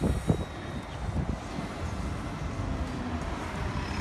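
Nova Bus LFS city bus pulling away and passing close by, its engine and road noise running steadily over street traffic, with a few knocks in the first half second.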